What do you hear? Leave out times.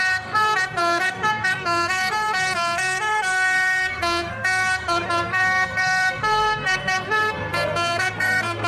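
Bus basuri horn, a multi-trumpet 'telolet' horn, playing a continuous tune of quick stepped notes.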